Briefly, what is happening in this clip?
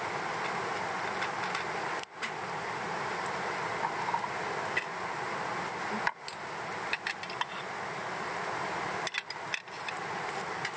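Wood fire burning in a box-shaped fire pit, a steady crackling hiss that dips briefly a few times.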